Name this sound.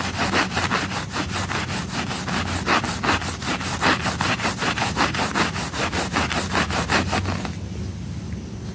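scrub brush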